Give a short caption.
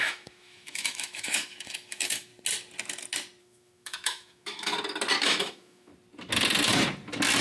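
Bally electromechanical three-reel slot machine being played: its mechanism clicks and clatters in three busy stretches as coins go in and the reels run and stop.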